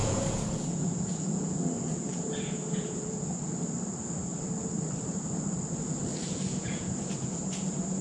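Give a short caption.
Steady high-pitched chorus of crickets, with a few faint ticks and rustles.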